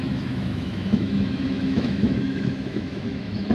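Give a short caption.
Indian Pacific's stainless-steel passenger carriages rolling past on the track, wheels clattering over the rails with frequent irregular clicks over a steady low hum.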